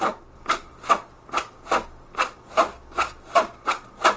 Sound effects > Objects / House appliances
Swishes. Simulated using fingernails scratching a plastic tray.